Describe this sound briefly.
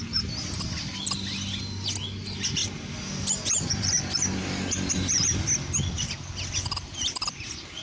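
Caged scarlet minivet (sepah raja) singing in rapid runs of short, high chirps, in bursts with brief pauses between.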